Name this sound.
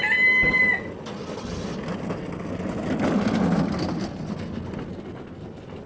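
rooster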